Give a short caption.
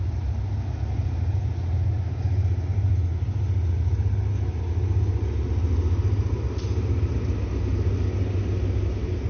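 Diesel train's engine running with a steady low rumble that slowly grows louder, with a few faint sharp clicks.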